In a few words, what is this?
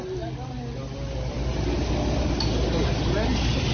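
voice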